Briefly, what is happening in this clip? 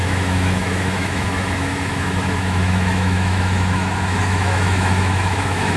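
Kubota combine harvester's diesel engine running steadily with a low hum, under the noise of its cutting and threshing gear as it harvests rice.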